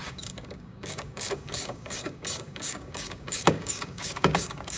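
Ratchet clicking in quick, even strokes, about three a second, as it is swung back and forth to undo a 12 mm exhaust mounting bolt whose nut is held with a wrench. A couple of the clicks near the end are louder.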